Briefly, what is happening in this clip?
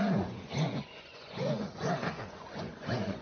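Electric radio-controlled cars, a Traxxas X-Maxx and a toy-grade RC truck, driving on concrete: motor whine rising and falling with the throttle over tyre noise, in several louder swells.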